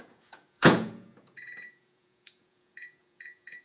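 Microwave oven door shut with a thump about a second in, then the keypad beeping as the cooking time is entered: one longer beep, then four short beeps near the end.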